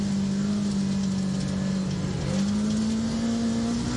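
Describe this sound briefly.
Polaris RZR side-by-side's engine running as it drives a sandy trail, its pitch rising and falling with the throttle.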